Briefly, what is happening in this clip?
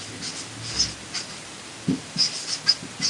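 Dry-erase marker writing on a whiteboard: a run of short, faint squeaks as the letters are drawn stroke by stroke.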